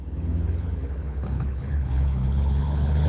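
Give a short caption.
Heavy diesel engines of semi trucks pulling past close by, one after another, with a deep, steady engine note that comes and goes as each rig passes.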